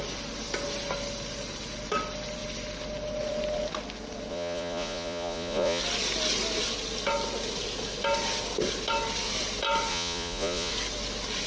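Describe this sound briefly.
A metal spoon stirs food in a steel cooking pot, clinking and ringing against the pot's sides at irregular moments.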